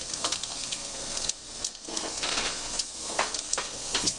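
Bacon frying: a steady sizzle with irregular sharp crackling pops.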